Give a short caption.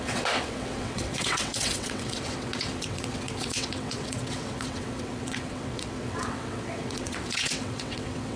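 Handling noise from small ER11 spindle collets and the clear plastic bag one is packed in: scattered sharp clicks and knocks with some plastic crinkling.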